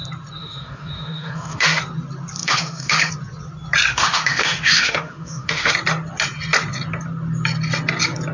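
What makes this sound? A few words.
spoon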